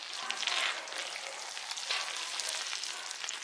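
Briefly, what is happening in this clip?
Spaghetti in tomato sauce sizzling in a hot pan as it is tossed and mixed with two wooden spoons, with wet stirring noises and frequent light knocks of the spoons against the pan.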